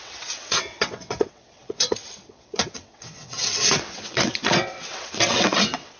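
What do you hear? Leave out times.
Sheet-steel panels of a small wood stove and its stand clanking and knocking as they are fitted together and the stove is set on the stand, in irregular metallic clinks and thuds, a few ringing briefly.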